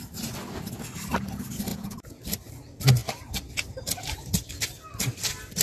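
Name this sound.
stick in mud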